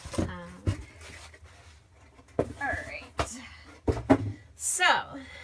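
Cardboard shipping box and packaged sticker sets being handled: several sharp knocks and rustles as the items come out and the box is moved aside, the loudest knock about four seconds in. Brief murmured vocal sounds come in between.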